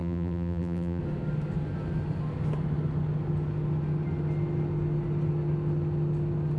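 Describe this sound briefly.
Cabin noise of an airliner taxiing, heard from inside.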